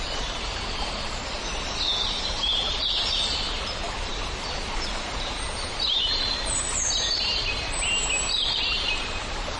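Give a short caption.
Birds chirping, with many short, high calls following one another closely throughout, over a steady background hiss.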